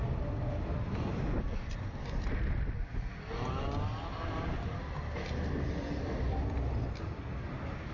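Wind buffeting the onboard camera of a swinging Slingshot ride capsule: a steady, heavy rumble of rushing air. About three and a half seconds in, a short wavering high sound rises over it.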